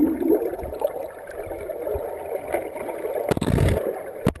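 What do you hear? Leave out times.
River water heard through a GoPro's underwater housing.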